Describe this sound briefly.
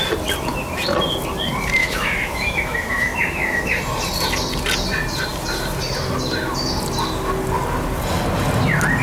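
Songbirds singing in the background: three spells of quick, high chirping notes.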